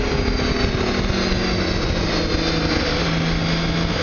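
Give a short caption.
Motorcycle engine on the move.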